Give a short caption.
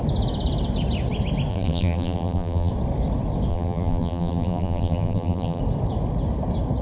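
Lesser whitethroat singing.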